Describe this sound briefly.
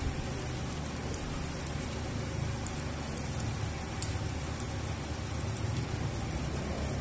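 Steady rain falling on wet concrete pavement: an even hiss with a few sharper drop ticks and a low rumble underneath.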